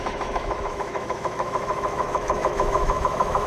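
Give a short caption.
A yellow on-track track-maintenance machine runs past on its diesel engine, with a steady drone, wheel clicks and a deep rumble that peaks as it passes.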